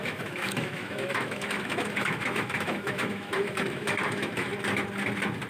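Metal spatula scraping and clinking against a metal wok in quick, irregular strokes as spice paste and chilies are stir-fried.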